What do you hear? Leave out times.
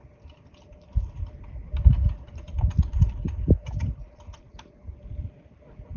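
Metal hand-cranked meat grinder being turned: irregular clicking and low knocks from the crank and auger as food is forced through, heavier at times.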